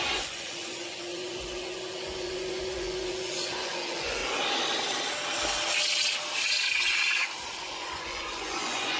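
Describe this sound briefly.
Kärcher Puzzi 10/1 spray-extraction cleaner's vacuum running as its upholstery nozzle is dragged over a fabric car seat, sucking dirty water out of the fabric with a rushing hiss that swells with each stroke. A steady tone runs under it and drops out a few times.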